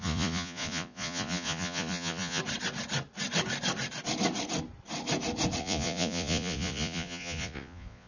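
Hand saw cutting through acacia wood at the base of a turned vase, parting it from the waste block on the lathe chuck. The quick back-and-forth strokes have a few short pauses and stop about seven and a half seconds in, as the piece comes free.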